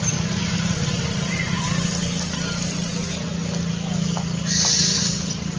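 A steady low hum runs throughout, with a short high hiss about four and a half seconds in.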